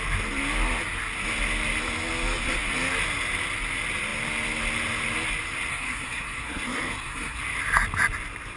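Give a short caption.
Dirt bike engine on the move, its pitch rising and falling as the throttle is rolled on and off.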